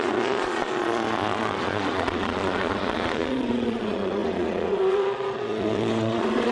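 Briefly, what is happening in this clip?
Racing car engines at high revs, their pitch climbing and falling repeatedly as they change gear, several engines overlapping.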